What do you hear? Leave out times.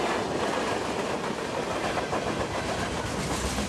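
Freight cars of a long CN train rolling past on steel rails: a loud, steady rumble and rattle of wheels and car bodies, with clicks as the wheels cross rail joints.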